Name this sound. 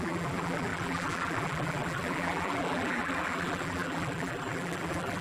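vehicle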